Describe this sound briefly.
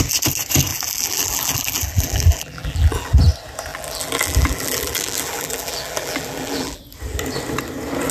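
Hand-cranked meat grinder crushing wafer ice cream cones: irregular crunching and crackling as the brittle cones break up in the auger.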